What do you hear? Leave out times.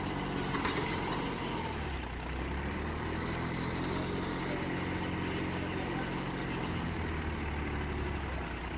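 John Deere four-wheel-drive tractor's diesel engine running under load while its Bull front loader digs and lifts sand.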